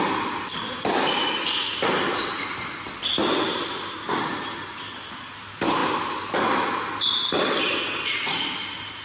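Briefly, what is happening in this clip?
Tennis rally on a hard court: the sharp pops of the ball off the strings of a Wilson Pro Staff 97 v13 racquet and its bounces, each echoing in a large indoor hall, with short squeaks of sneakers between the shots.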